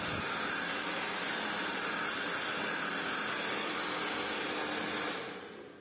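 Handheld hair dryer blowing steadily, then switched off about five seconds in and winding down over about a second.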